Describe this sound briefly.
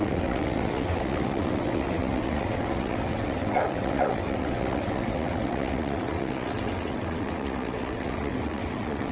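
Brush roller onion peeling machine running steadily, its rollers tumbling onions and scrubbing off the skins, with a constant hum.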